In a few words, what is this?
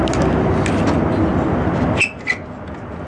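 lantern lighting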